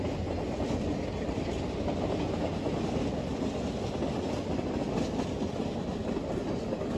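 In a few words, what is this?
train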